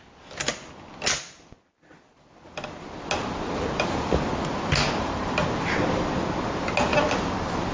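Clicks and a sharp metallic clack from an AR-15 with a .22 conversion unit being handled. Once the shooter is aimed in, two sharp .22 rimfire shots follow about two seconds apart, the second followed quickly by two lighter clicks, over a steady hiss.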